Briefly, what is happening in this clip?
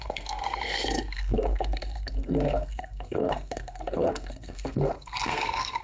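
Close-miked chewing and mouth sounds of a soft burger bun coated in melted cheese sauce being bitten and eaten, with many small wet clicks and smacks.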